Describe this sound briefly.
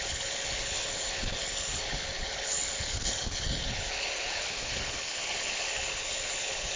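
Angle grinder with a thick grinding wheel running with a steady whine while a steel knife blade is ground against the wheel to sharpen it, the grinding noise shifting as the blade is moved across the wheel.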